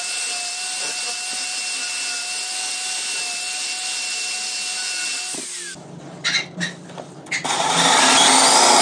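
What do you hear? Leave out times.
Power tools working a pine disc in turns. First an angle grinder fitted with a sanding pad runs with a steady whine. After a short pause a loud rough grinding stretch follows.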